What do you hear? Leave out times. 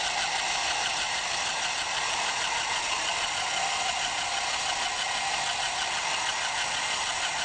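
Small electric gear motor of a homemade chipboard model crawler tractor running steadily, with the rattle of its wooden track shoes as it crawls over stacked boards.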